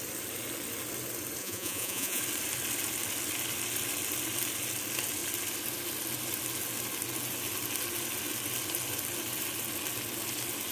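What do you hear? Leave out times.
Spiced masala paste frying in oil in a pan, a steady sizzle.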